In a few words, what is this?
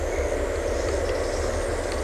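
train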